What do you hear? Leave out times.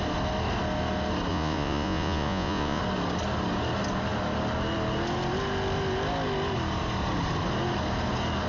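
Sprint car's V8 engine at full race pace, heard on board.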